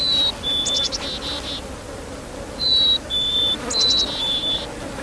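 A small songbird singing: a clear two-note whistle, the first note slightly higher than the second, given three times, with short buzzy notes after the first and third, over faint low background noise.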